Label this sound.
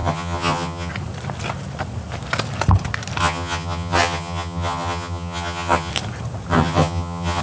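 footsteps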